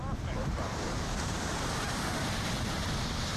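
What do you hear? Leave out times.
Ocean surf washing on the beach, with wind buffeting the microphone.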